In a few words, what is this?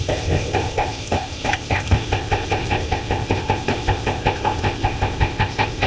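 knife cutting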